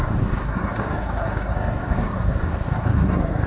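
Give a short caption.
A vehicle's engine running under way, steady with slow swells in loudness.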